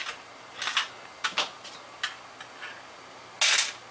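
A computer motherboard being handled, turned over and set down on the workbench: a series of light clicks and knocks, with the loudest clatter near the end.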